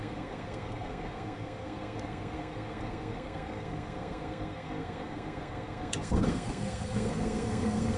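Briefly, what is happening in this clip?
Amana gas furnace running.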